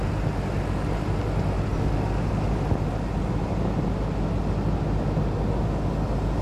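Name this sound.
ambient noise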